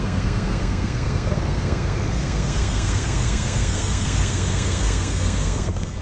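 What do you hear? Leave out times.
Steady low drone of a catamaran car ferry's engines under way at speed, mixed with the rush of water from the wake and wind buffeting the microphone.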